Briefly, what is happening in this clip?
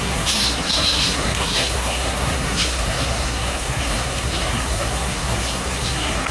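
Birds chirping over a steady low rumble of outdoor ambience, with scattered short high chirps and clicks.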